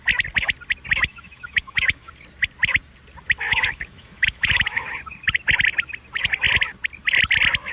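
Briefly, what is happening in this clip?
Recorded rain quail (batair) calls, the kind used as a lure for quail hunting: runs of short, sharp, high notes repeated rapidly over and over, broken by brief pauses.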